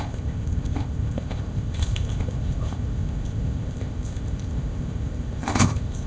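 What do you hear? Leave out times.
Crisp veggie straws bitten and chewed close to the microphone.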